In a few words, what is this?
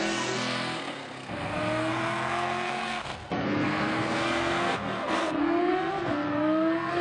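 car engine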